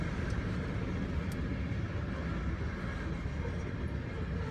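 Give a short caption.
Cars of a CN coal train rolling past at a grade crossing: a steady rumble of steel wheels on the rails.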